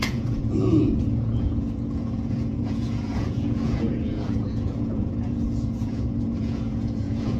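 Steady low mechanical hum with a few sharp knocks right at the start.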